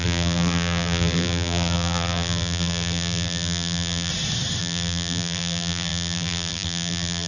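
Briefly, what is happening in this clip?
Steady hiss.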